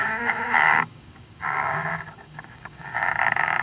A strange water meter. Nobody's using water, but the counter makes roundtrips, a little +1, a little -1, and... +1, -1, +1, -1...... and again again again... This makes curious sounds !